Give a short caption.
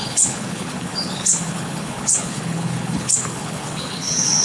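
Small birds chirping in short high notes.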